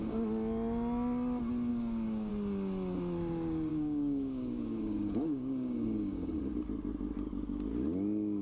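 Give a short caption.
Kawasaki Ninja sportbike engine under way, its revs rising and falling through gear changes over wind rush.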